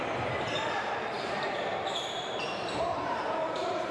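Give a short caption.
Live basketball game sound in a large gym: the ball bouncing on the hardwood court over continuous crowd chatter and shouting.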